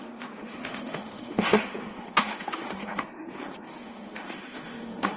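Hands handling an appliance motor's wiring while a faulty lead is being undone: light rustling with a few sharp clicks and taps, the clearest about two seconds in, over a faint steady hiss.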